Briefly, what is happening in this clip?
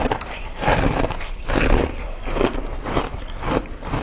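A person biting and chewing a frozen block of packed ice crystals dipped in passion fruit juice: continuous crunching, made of many sharp cracks in quick succession.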